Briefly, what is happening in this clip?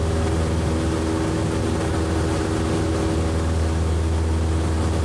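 Light aircraft's piston engine and propeller droning steadily in flight.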